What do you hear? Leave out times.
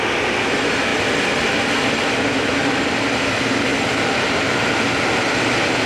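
Boeing 777-300ER's GE90 jet engines running steadily at taxi idle as the airliner rolls along the taxiway, a constant even noise with no change in pitch.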